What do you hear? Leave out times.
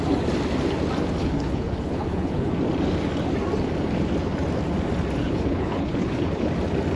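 Steady wind noise on the microphone over the wash of the sea around a boat at sea.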